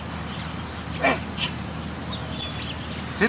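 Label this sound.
animal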